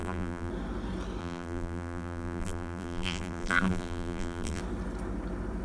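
A cat chewing a crunchy treat, with a few faint crunches around the middle, over a steady low hum.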